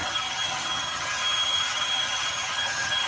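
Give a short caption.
Electric blower running steadily with a high whine over a rushing hiss, blowing dust out of a pickup truck's cab.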